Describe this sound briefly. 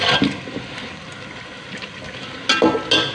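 Slotted metal spatula scraping and clinking against a steel pot as chicken pieces and potato chunks are stirred and fried, in several separate strokes over a steady sizzle.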